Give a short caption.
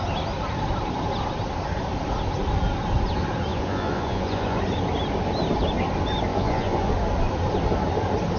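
Small birds chirping and trilling in short calls over a steady low rumble with a faint hum.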